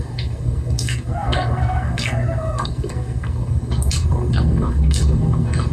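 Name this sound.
rooster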